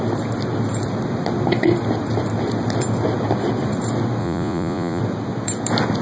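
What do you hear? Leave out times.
Caucasian Ovcharka puppy chewing a pizzle, with faint, irregular clicks and crunches from its teeth on the chew.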